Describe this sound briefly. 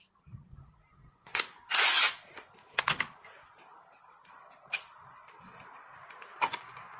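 Sharp clicks and knocks from a wooden slingshot frame and its rubber band being handled.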